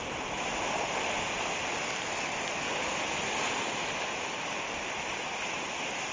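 Steady wash of small waves breaking and running up a sandy beach.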